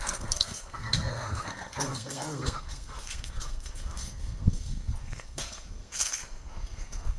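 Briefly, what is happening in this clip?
A Rottweiler and a Cane Corso play-fighting.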